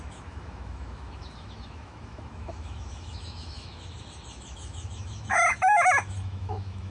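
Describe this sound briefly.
Silkie chickens calling, two short calls.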